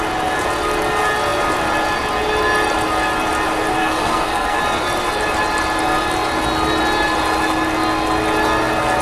The noon bells of St Bridget Church over the Radunia river gurgling.
Apart from the standard city traffic noise there is the noise of glass polishers used nearby at the then newly built Heweliusza 18 office building.
Tascam DR-100 mk3, built-in Uni mics.
województwo pomorskie, Polska, 27 November, 11:56